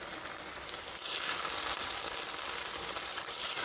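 Beef pulao rice sizzling in a pan now that its cooking water has dried off, with a spoon stirring through it: two louder scraping bursts, about a second in and near the end.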